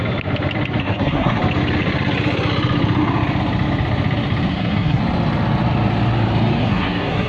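A small motor vehicle engine idling steadily.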